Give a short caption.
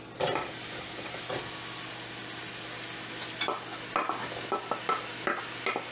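Chopped onion dropped into hot cooking oil in a pot, sizzling steadily.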